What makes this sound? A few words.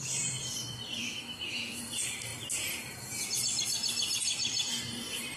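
bird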